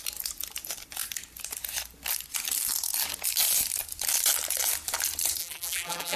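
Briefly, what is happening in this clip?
Candy wrappers and plastic packaging crinkling and tearing close to the microphone, mixed with crunching and chewing of candy.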